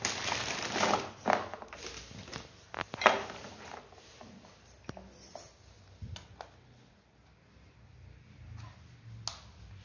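Handling noises of a stainless steel kitchen press and its packaging: crinkling and rustling with many sharp clicks and taps during the first four seconds, then a few isolated clicks.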